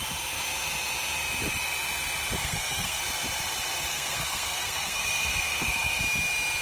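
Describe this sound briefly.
Electric polisher running with a steady high motor whine, its spinning pad grinding over a boat's window glass to polish off water-spot scale.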